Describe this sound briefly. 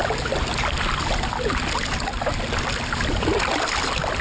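Small waves lapping and slapping irregularly against a fishing kayak's hull, over a steady low rumble of wind on the microphone.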